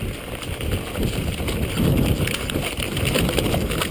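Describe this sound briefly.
Wind buffeting the microphone: a loud, unsteady low rumble that rises and falls throughout.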